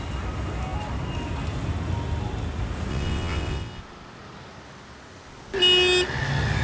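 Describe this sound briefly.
Street traffic: road vehicles rumbling steadily.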